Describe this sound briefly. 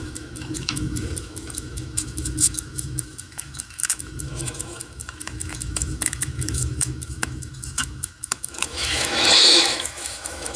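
Mechanical watch movement ticking in a fast, even rhythm as its balance runs, with a tumbling clothes dryer rumbling on and off in the background.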